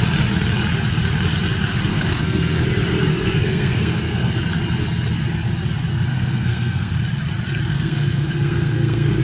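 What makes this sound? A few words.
vehicle traffic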